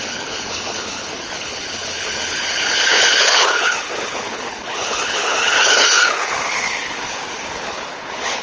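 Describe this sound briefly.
An FTX Vantage RC buggy's 2950kv brushless motor and shaft drivetrain whining as it runs on asphalt, the pitch rising and falling again and again as the car speeds up, slows and passes.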